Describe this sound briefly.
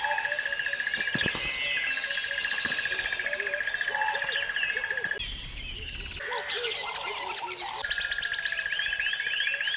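Many birds chirping and singing in a natural soundscape.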